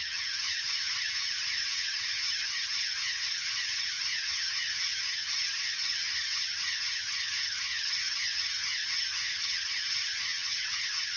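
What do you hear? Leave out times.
LEGO Technic air compressor running steadily, its four EV3 Large Motors driving eight large pneumatic pumps as it pumps air into a balloon. A constant, high-pitched whir with no low rumble.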